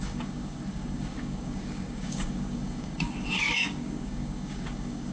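A metal spoon clicks and then scrapes briefly against a bowl a little over two and a half seconds in, over a low steady room hum with a few faint taps.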